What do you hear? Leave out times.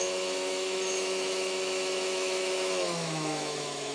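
Hilda rotary tool running a small drill bit through a flexible shaft and mini drill chuck, cross-drilling a brass bar.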